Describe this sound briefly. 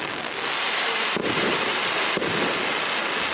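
Professional display fireworks going off continuously: many sharp bangs and crackles over a steady hiss.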